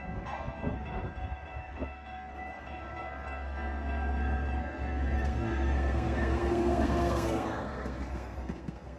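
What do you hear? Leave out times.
Metra diesel commuter train running through the station.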